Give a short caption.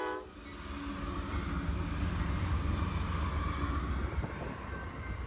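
Amtrak passenger train with Superliner cars.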